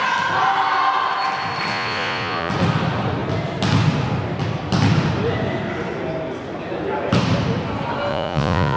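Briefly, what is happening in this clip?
A volleyball is struck and bounced on a sports-hall floor.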